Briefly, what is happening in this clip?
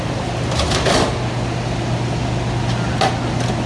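Coins dropped one at a time into a vending machine's coin slot.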